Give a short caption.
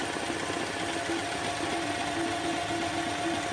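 Sewing machine running steadily as it stitches free-motion satin embroidery, filling the leaves of a floral design while the hooped fabric is moved by hand under the needle.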